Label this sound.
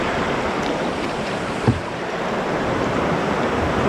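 river rapid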